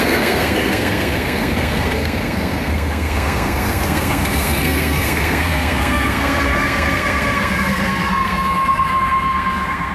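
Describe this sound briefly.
Freight train passing close by: steel wheels rumbling and clacking under the cars.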